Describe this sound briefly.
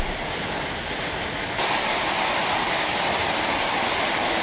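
Waterfall.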